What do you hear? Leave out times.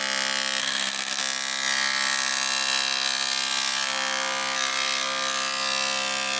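PEQD-120 electric dot peen marking machine engraving a sample: its needle hammers the plate at a fast, even rate, giving a loud, steady, buzzing note.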